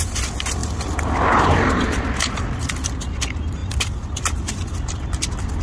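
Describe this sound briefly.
Evergreen branches being cut and handled by hand: irregular clicks and snaps over a low, steady rumble.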